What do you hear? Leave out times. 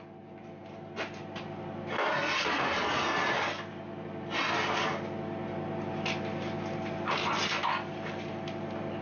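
MIG welder welding a piece into the worn bearing race of a tractor fuzee arm.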